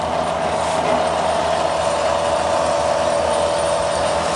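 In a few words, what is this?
machine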